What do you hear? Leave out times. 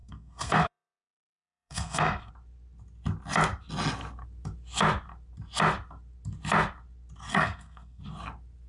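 Victorinox 8-inch chef's knife chopping carrot sticks into cubes on a wooden cutting board.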